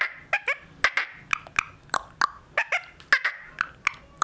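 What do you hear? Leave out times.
Indian ringneck parrot clicking rapidly and giving short chirps.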